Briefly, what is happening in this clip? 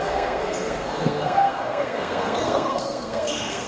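Basketball bouncing on a hardwood gym court amid steady crowd voices echoing in a large hall.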